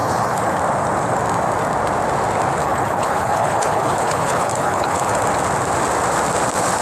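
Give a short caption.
A hand-held bracken tinder bundle smouldering and catching flame, with a steady hiss and faint crackling.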